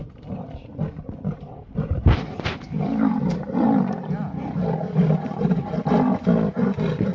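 Big cats, a lioness and a leopard, growling at each other as they fight, in repeated pulsing growls about two or three a second. The growls start about three seconds in, after two sharp noises.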